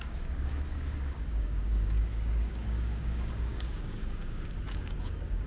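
Outdoor street ambience with a steady low rumble and a few faint light taps of footsteps.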